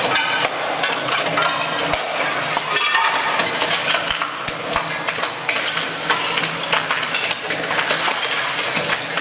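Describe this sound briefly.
ROLL-STRIPPER tracked ride-on floor stripper chiselling ceramic tiles off the floor.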